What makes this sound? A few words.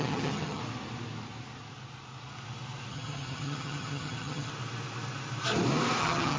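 car engine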